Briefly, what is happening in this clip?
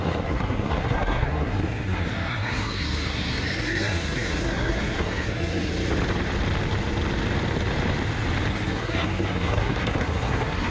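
Kart engine heard from the driver's helmet, running at racing speed with its pitch rising and falling through the corners.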